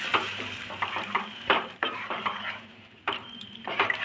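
A spatula stirring and scraping a watery onion-tomato masala around a nonstick kadai, with several irregular knocks of the spatula against the pan.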